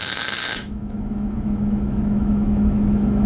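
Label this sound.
MIG welder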